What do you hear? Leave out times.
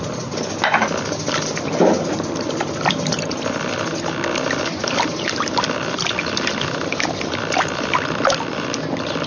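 Water sloshing and splashing in a plastic basin as hands rub and turn raw chicken drumsticks, with many irregular small splashes and knocks.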